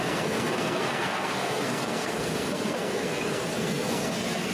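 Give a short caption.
KiHa 183 diesel railcar set rolling slowly past at close range as it pulls into the platform: a steady rumble of its diesel engines and wheels.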